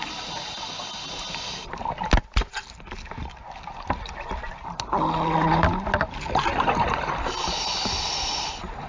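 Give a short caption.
Scuba diver breathing through a regulator underwater.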